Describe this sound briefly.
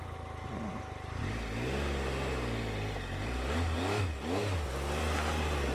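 Triumph Explorer XCa's three-cylinder engine under way at low speed on a rough dirt trail.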